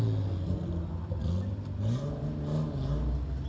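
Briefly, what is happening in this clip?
Nissan Skyline R34 saloon's engine revved again and again as it drives off.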